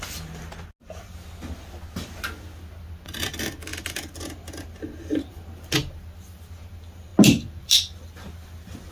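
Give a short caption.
Duct tape being laid and pressed down on a miter saw's metal throat plate: scattered small rubs and clicks over a low steady hum.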